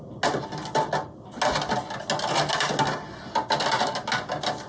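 Metal canning lids clinking and rattling against each other and a stainless steel pan as one is picked out: a quick, irregular run of clicks and clatters.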